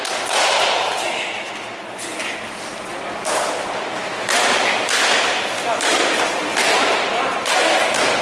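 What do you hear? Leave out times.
Taekwondo kicks smacking against double kick paddles, a sharp slap each time, repeated more than a dozen times, often two in quick succession. Each strike echoes in a large hall.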